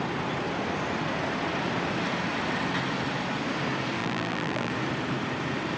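Diesel running through a pump nozzle into a semi truck's fuel tank at a fuel island: a steady rushing noise with a low hum underneath.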